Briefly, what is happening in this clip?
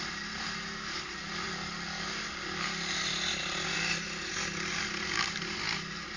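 Quad bike (ATV) engine running at speed over a rough dirt track, heard from a camera mounted on the machine, with wind noise and many sharp clicks and knocks from the bumpy ground.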